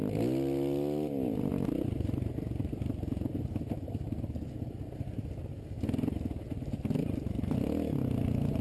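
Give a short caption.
Honda CRF230 dirt bike's single-cylinder four-stroke engine being ridden on a trail, revving up and down.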